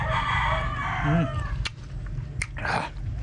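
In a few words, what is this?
rooster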